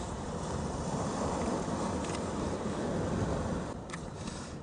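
Steady rush of surf and wind on a rocky shore, swelling in the first second and easing off after about four seconds, with a couple of faint clicks.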